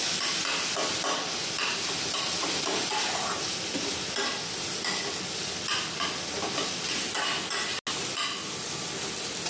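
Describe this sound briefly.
A slotted metal spatula scrapes and taps against a metal kadai as boiled potato and vegetables are mashed and stirred in hot oil, over a steady sizzle of frying.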